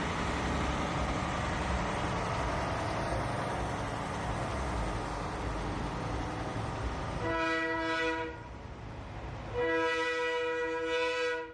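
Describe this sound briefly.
Semi trucks rolling past with a steady diesel rumble, and loud multi-tone air horn blasts.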